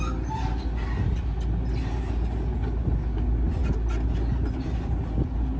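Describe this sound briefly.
Volvo EC210DL excavator's diesel engine running steadily as the machine swings its long-reach arm and digs, with scattered knocks from the arm and bucket.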